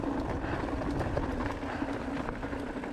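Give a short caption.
Mountain bike riding over a loose, rocky trail: tyres crunching on stones and gravel and the bike rattling over the rough ground, as a steady rushing noise with many small knocks and clicks.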